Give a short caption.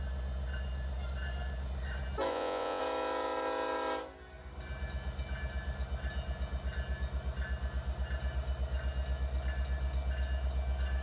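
Union Pacific diesel freight locomotive sounding its air horn in separate blasts over the steady low rumble of its engine.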